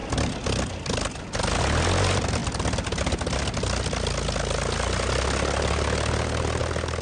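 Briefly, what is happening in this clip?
Propeller aircraft engine droning steadily. It comes in unevenly.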